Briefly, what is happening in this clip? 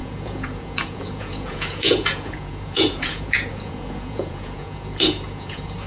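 Eating sounds: a fork and knife working on a plate of food, with four louder sharp clicks and small ticks spread through.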